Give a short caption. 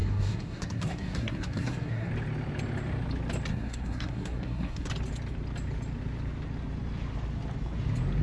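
Four-wheel-drive vehicle's engine heard from inside the cab while driving a rough track.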